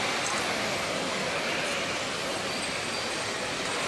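Steady vehicle-like running noise as a radio-controlled model mobile crane and heavy-haul model trucks drive past in a busy exhibition hall, with the hall's steady din mixed in.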